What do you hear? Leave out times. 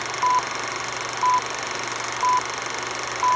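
Film-leader countdown beeps.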